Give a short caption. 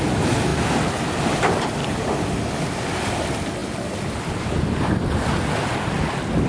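A sailing yacht's bow wave rushing and splashing along the hull under sail, with wind buffeting the microphone. There are a few sharper splashes.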